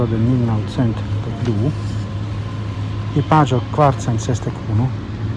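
A man talking, with a steady low hum from the vehicle he is riding in underneath.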